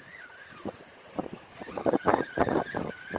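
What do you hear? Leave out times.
Fishing reel being cranked steadily to bring in a hooked fish.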